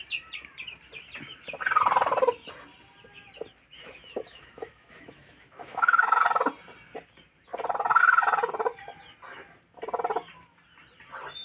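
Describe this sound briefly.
Chickens clucking and calling.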